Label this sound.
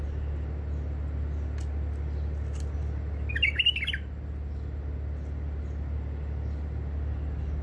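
bulbul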